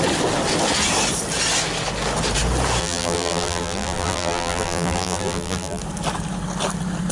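2001 Nissan Xterra's engine running at low speed as it crawls over loose rock, its tyres crunching on the gravel, with the engine note shifting about four and a half seconds in. Several sharp clicks of stones near the end.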